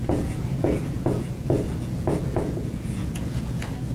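Dry-erase marker writing on a whiteboard: a run of short strokes, about two a second, over a steady low hum.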